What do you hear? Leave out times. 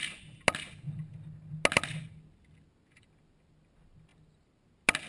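Rifle gunfire from AK-47 and AR-15 rifles.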